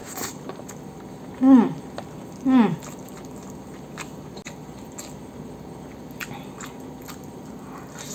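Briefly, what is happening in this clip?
Close-miked chewing of crispy fried chicken and rice, with a scatter of small crunches and wet mouth clicks. Five short hummed "mm"s, each falling in pitch, stand out from the chewing.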